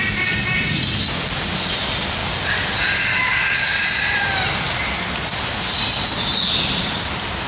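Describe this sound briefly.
Steady rain falling on pooled water and the wet woodland floor, with several drawn-out bird calls rising above it at intervals.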